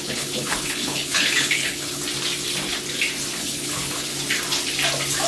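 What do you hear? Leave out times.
Water running from a kitchen tap as hands are rinsed under it, with splashes here and there over a steady low hum.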